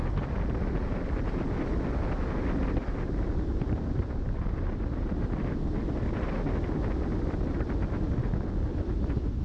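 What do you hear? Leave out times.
Wind blowing across the microphone on the bow of a ship under way at sea, a steady low rush with the wash of the sea beneath it.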